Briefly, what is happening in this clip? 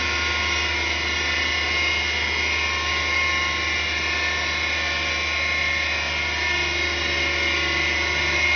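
Weinig Rondamat 980 CNC knife grinding machine running: a steady low hum with several steady higher tones over it, unchanging in level.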